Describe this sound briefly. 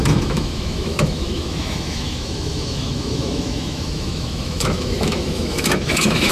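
Ford 6.7 L Power Stroke turbo-diesel V8 idling steadily.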